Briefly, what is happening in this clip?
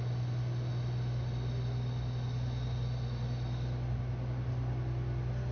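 KiHa 11 diesel railcar's engine running with a steady low drone as the train moves along the line.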